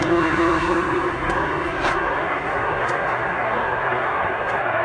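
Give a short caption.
Ambient soundtrack noise.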